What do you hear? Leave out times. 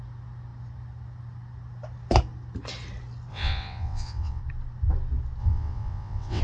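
Small handling noises from resin-pouring work with paper mixing cups and a wooden craft stick.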